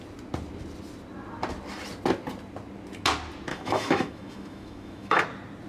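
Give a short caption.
Unboxing sounds: scattered knocks, taps and rustles of cardboard and foam packing being handled.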